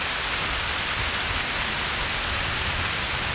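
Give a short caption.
Outdoor ambience: a low wind rumble on the microphone with faint, scattered birdsong.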